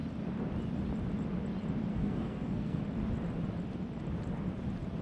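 Battery-powered electric motor and propeller of an RC fixed-wing plane in flight, heard from the onboard camera: a steady low drone under a constant rush of air.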